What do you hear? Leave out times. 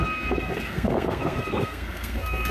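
Compact track loader with a forestry mulcher head working brush and soil.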